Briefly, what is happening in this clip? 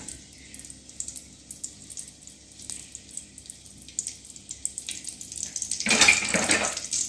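A steel ladle clinking and scraping against an aluminium kadai as cooking oil is poured in and moved around the pan.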